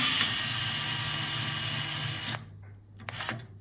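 Small electric screwdriver running for about two and a half seconds as it backs a side screw out of a car navigation head unit, then stopping. A brief burst comes a little after three seconds.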